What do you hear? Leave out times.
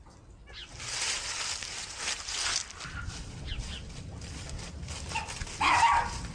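Feet and hooves shuffling through dry leaves.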